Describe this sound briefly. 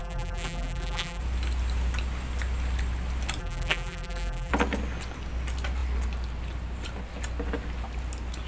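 Chewing and wet mouth sounds of a person eating rice and side dishes by hand, with scattered small clicks over a low steady hum.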